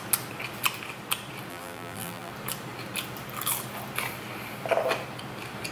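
Close-miked chewing of a sauce-dipped KFC fry: irregular crunches and wet mouth clicks, with one louder burst about five seconds in.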